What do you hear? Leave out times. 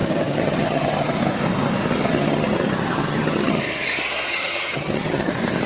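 Shotcrete spraying: concrete blown by compressed air out of the hose nozzle with a loud, steady hiss over the rapid pulsing drone of the pumping machinery.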